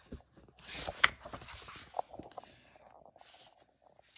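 A page of a picture book being turned: paper rustling with one sharp snap of the page about a second in, and a brief rustle again near the end.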